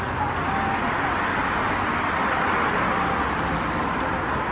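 Road traffic noise: the tyre and engine rush of a passing vehicle swells towards the middle and then fades.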